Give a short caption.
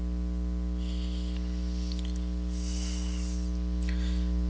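Steady electrical mains hum with a stack of overtones, picked up by the recording setup.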